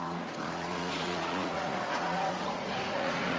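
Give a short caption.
Several banger cars' engines revving at once in overlapping tones, each rising and falling in pitch as the drivers accelerate and back off.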